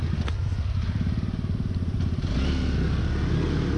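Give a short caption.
Motorcycle engine running steadily at low revs while the bike rides slowly over a rough, rocky dirt trail, with rougher bursts of noise from the road surface now and then.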